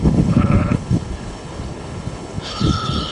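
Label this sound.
lamb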